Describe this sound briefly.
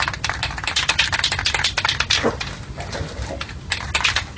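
Aerosol spray can of clear coat being shaken.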